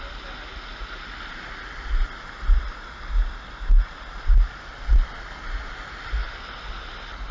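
Small stream and waterfall rushing steadily, with a run of low thumps in the middle, about one every half second, from the action camera being jostled as it is carried.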